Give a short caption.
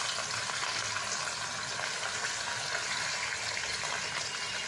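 Katla fish pieces, rubbed with salt and turmeric, sizzling and crackling as they fry in hot oil in a kadai, with stirring sounds as the pieces are turned over.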